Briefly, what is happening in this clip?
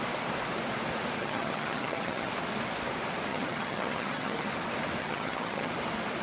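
Twin small waterfalls pouring side by side over rocks into a shallow pool: a steady rush and splash of falling water.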